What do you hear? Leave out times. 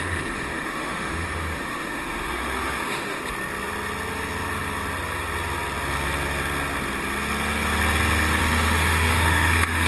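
Paramotor engine and propeller running in flight, its pitch rising and falling again and again as the throttle is worked through the turns.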